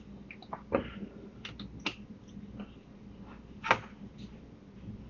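A metal spoon clicking and scraping against a dish as food is scooped up, with a few short sharp clinks, the loudest about a second in and just before four seconds.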